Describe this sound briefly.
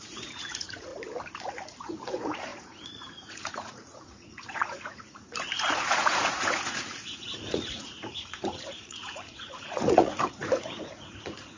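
Water splashing and trickling as a mesh hand sieve is swept through shallow river water and lifted out to drain, several times over.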